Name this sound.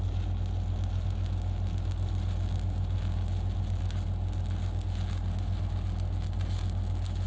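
welding arc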